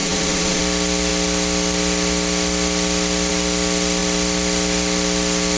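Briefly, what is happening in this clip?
Steady electrical mains hum: a low, unchanging buzz with a stack of evenly spaced overtones over a faint hiss, and no other sound.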